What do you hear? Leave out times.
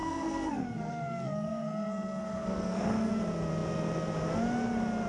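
FPV racing quadcopter's motors and propellers buzzing, heard through the onboard camera.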